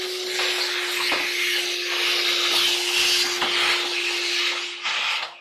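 Vacuum cleaner running: a steady motor hum under loud rushing air as the hose nozzle sucks debris off a clothes dryer's sheet-metal panel, with a few sharp clicks. The air rush dips briefly a little before the end, then resumes.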